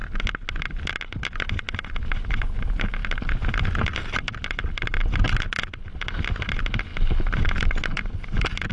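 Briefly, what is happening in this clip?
Mountain bike riding fast downhill on a dirt and gravel trail.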